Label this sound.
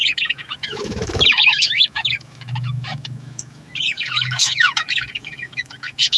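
budgerigar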